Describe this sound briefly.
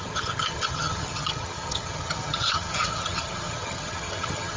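Small scissors snipping and paper being handled: irregular small clicks, snips and rubs.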